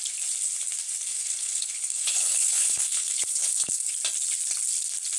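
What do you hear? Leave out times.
Chopped garlic sizzling in hot oil in a metal kadai, with a steady frying hiss.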